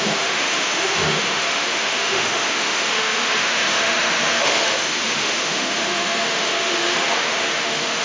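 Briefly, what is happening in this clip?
A steady rushing noise with a faint steady hum in it, broken by a few short knocks and clicks.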